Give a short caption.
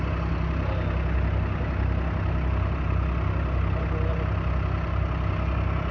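Diesel engine of a wooden abra water taxi running steadily under way, a low even hum.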